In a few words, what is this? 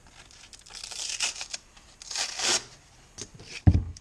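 sanding disc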